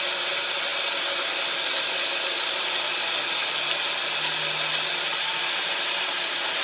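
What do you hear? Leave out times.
Wood lathe running, with a tool or abrasive held against the spinning wood: a steady hiss.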